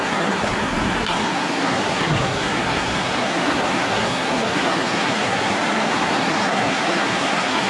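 Shallow rocky creek flowing, a steady rush of water, with a single sharp click about a second in.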